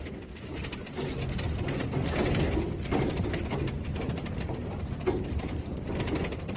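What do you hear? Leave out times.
Truck driving over rough pasture: steady low rumble with frequent knocks and rattles as it bounces over the ground.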